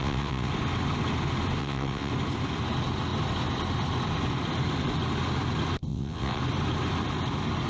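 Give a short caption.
1999 Ford Explorer 4.0L SOHC V6 idling steadily, with no rise in revs while starting fluid is sprayed around the intake: no vacuum leak shows at those spots, and the rough idle the owner is chasing remains unexplained.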